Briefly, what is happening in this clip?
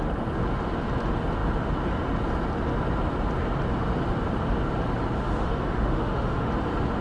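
Steady road and tyre rumble of a car driving at speed, picked up inside the cabin by a dashcam.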